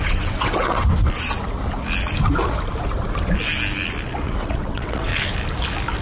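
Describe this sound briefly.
Uneven splashing and scraping noise with scattered sharp knocks, louder in several short spells.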